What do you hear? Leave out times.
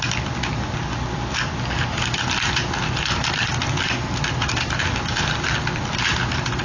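A plastic 2x2 Rubik's cube being turned by hand, its layers clicking in quick, irregular runs. A steady low hum runs underneath.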